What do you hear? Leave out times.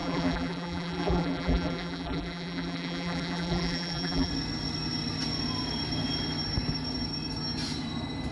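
London Underground S Stock train running in the station.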